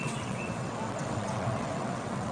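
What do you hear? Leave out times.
Hummingbirds calling.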